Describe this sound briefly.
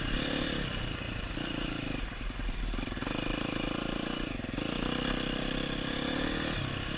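Off-road dirt bike engine running under load over rough rocky ground.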